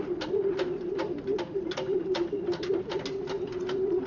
Howling flagpoles, Pirita Harbor Tallinn
flagpoles knocking and howling in the wind on the Pirita Harbor